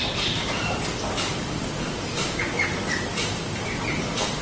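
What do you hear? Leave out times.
A flock of rose-ringed parakeets calling in short squawks.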